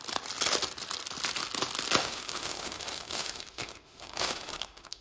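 Clear plastic bag of diamond-painting drill packets crinkling as it is handled, dense for the first four seconds or so, then quieter and sparser.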